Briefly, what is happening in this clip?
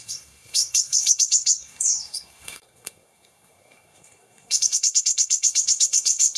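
Brown-throated sunbird (kolibri kelapa) singing in fast, high-pitched trilled phrases of rapidly repeated notes.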